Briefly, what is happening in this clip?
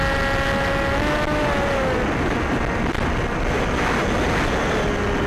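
Motor and propeller whine of an FPV aircraft heard on its onboard camera microphone. The whine is steady.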